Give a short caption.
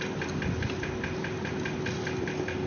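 Steady hum and even whir of a running electric motor.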